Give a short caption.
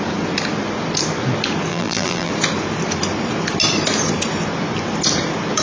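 Spoon and chopsticks clinking and tapping against a bowl of soup while eating.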